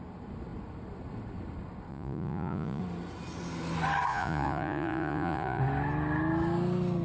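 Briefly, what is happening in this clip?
Autocross car running the course past the microphone, its engine revving up and down as it works through the cones, with tyres squealing.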